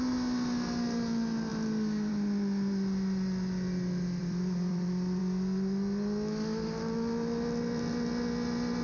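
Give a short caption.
BMW S1000RR inline-four with Akrapovic exhaust, heard from on board the bike.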